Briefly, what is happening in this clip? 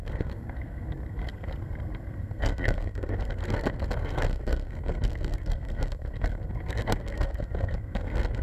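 Heavy wind rumble on the microphone of a bicycle-mounted camera, broken by frequent knocks and rattles as it jolts over the rough, patched road shoulder.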